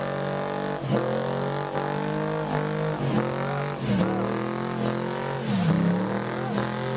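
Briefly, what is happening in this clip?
A pickup truck doing a burnout: its engine is revved hard, rising and falling over and over as the rear tyres spin in smoke.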